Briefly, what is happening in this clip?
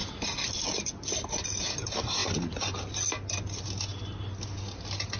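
Scattered light metallic clinks and scrapes in small clusters.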